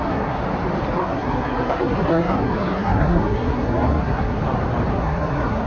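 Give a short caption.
Steady low rumble of outdoor background noise, with faint indistinct voices in it.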